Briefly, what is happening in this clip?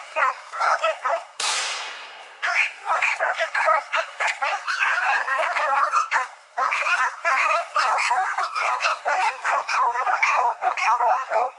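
Karelo-Finnish laikas barking rapidly and without pause up into a tree. This is the hunting laika's treeing bark at a marten holed up in the tree.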